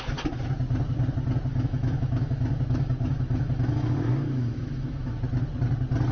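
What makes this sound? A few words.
motorcycle engine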